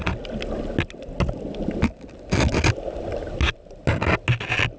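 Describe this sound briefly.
Muffled underwater sound through a GoPro's waterproof housing, with irregular knocks, clicks and scrapes of the housing against coral over a low rumble.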